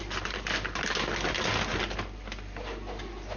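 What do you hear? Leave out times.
Scissors snipping a plastic bag of frozen food open, with the bag crinkling.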